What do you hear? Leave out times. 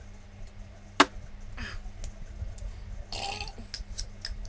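Mouth and spoon sounds of a man eating Vegemite off a soup spoon.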